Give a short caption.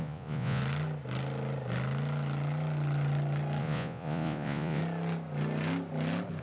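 Off-road trial prototype buggy's engine revving hard and dropping back again and again as it crawls over rock and mud, with clatters and knocks from the vehicle working over the ground.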